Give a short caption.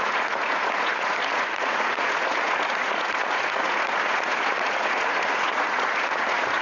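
Large theatre audience applauding, a dense clapping kept up steadily without let-up, with a few voices calling out over it.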